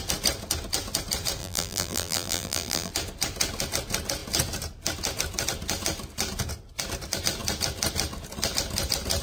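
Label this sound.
typewriter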